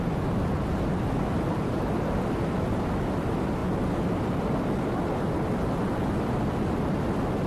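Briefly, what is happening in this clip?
Heavy rain driven by wind: a loud, steady, deep rushing noise with no separate drops or gusts standing out.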